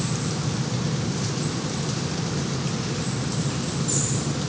Schönbuch Nature Park, Heuberger Tor - Schönbuch Nature Park in autumn
Naturpark Schönbuch: Vögel, fallende Blätter und Nüsse
Schönbuch Nature Park: Birds, falling leaves and nuts
(Tascam DR-100MX3, EM172 (XLR) binaural)
Baden-Württemberg, Deutschland, October 2019